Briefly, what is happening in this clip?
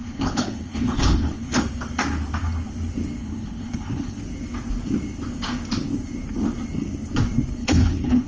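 Nursing mother cat purring steadily.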